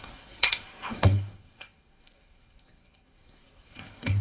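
A few light metallic clicks and knocks as a spanner and flat-bladed screwdriver work the valve adjuster screws and lock nuts on a Honda K20 cylinder head, in the first second and a half and again near the end. Faint bird chirps in between.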